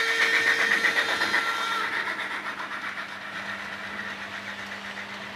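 HO-scale model train, a steam locomotive with passenger coaches, running along the track with a fast, even clatter and a steady whine that stops about two seconds in. The sound fades gradually as the train moves away.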